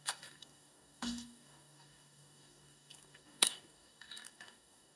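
A person drinking from a bottle: a soft gulp about a second in, then a sharp click about three and a half seconds in, followed by a few small clicks and mouth noises. A faint steady hum runs underneath.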